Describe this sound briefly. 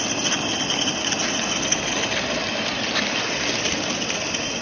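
Live-steam garden-scale Forney tank locomotive running along its track: a steady hiss of steam with the running noise of the engine and wheels on the rails.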